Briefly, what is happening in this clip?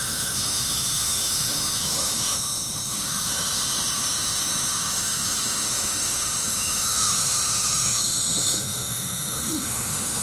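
Dental handpiece running on the teeth over a steady hiss of water spray and suction.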